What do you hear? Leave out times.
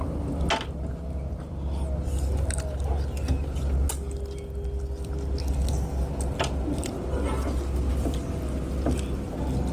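Close-up eating sounds: chewing and the wet squish of fingers mixing rice and curry on brass plates, with scattered small clicks, over a steady low hum.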